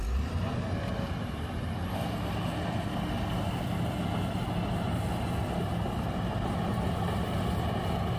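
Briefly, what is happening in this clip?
Shantui crawler bulldozer's diesel engine running steadily under load while pushing dirt, growing slowly louder.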